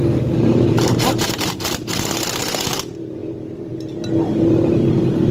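Workshop handling sounds over a low steady hum: a quick run of sharp clicks and light knocks about half a second in, then about a second of hiss-like noise that stops abruptly.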